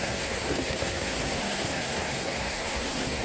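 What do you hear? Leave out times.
River water rushing and pouring through an opening in an old concrete dam wall, a steady wash of noise.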